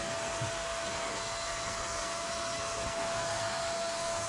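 Handheld INGCO electric paint sprayer running steadily while spraying paint onto metal grills: an even motor whine over a strong rush of air and spray, its newly unblocked nozzle spraying freely.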